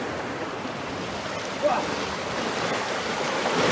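Sea surf washing and breaking against rocks in a narrow inlet, a steady rushing noise that swells louder near the end. There is a brief sharp sound about two seconds in.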